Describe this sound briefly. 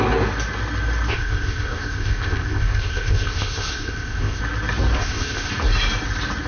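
Steady liquid sound of cooking at the stove.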